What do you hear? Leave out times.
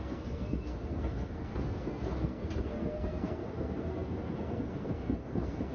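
An R46 New York City subway train running past on elevated track, its steel wheels clattering over the rail joints in a loud, steady rumble.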